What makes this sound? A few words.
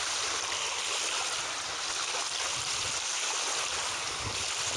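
ambient noise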